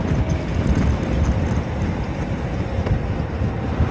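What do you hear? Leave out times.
Wind rushing and buffeting over the microphone while riding a Honda Forza 300 scooter, with the single-cylinder engine's steady note faintly beneath it.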